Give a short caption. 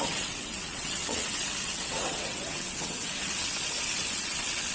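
Sliced onions, tomatoes and green chillies sizzling in a frying pan while a wooden spatula stirs them. The sizzle is a steady hiss, with a few short scrapes of the spatula through it.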